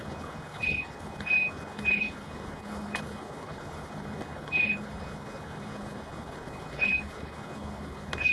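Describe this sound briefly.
Whirlpool front-load washer's control-panel buttons beeping as the temperature and spin-speed settings are stepped through.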